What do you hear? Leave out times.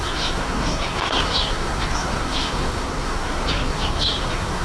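Ducklings peeping.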